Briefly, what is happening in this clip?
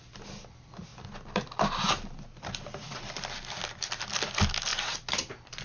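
Plastic wrap and card packs crinkling and tearing as a Panini Prizm trading-card hobby box is unwrapped and opened and its foil packs are pulled out and set down: irregular rustles and crackles with short pauses.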